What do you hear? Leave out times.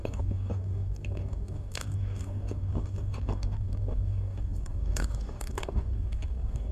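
Close-miked chewing of a mouthful of oatmeal bowl.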